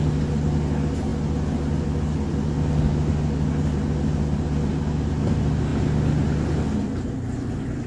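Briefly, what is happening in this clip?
Steady low mechanical hum of a running motor or machine.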